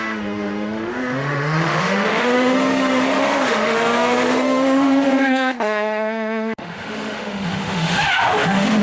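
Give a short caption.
Rally car engines revving hard past the roadside, pitch climbing and dropping over and over with gear changes and braking into corners, with tyre squeal at times; the sound cuts abruptly between several different cars.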